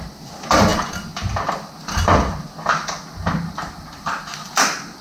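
Metal wiring/ballast cover of a fluorescent strip light fixture being squeezed and pulled loose from its channel: a run of clicks and knocks with scraping between them, the sharpest about a second in and again near the end.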